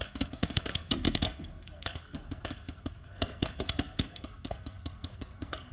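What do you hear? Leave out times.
Paintball markers firing: many sharp pops in rapid strings.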